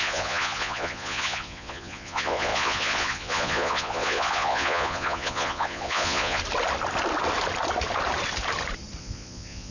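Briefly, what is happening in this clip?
Water pouring and splashing as goat chest bones are rinsed and rubbed by hand on a stone slab, in uneven surges.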